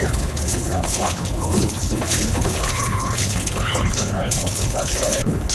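A steady crackly spatter of water, with faint voices in the background.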